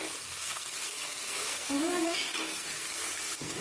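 Shrimp and onions frying in oil in an aluminium pot, a steady sizzle as ground spices, chilli and garlic paste are tipped in on top.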